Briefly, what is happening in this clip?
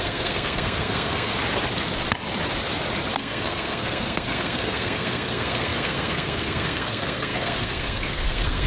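Steady rain-like watery hiss.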